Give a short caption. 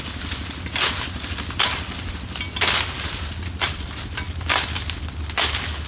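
A machete chopping through brush and saplings.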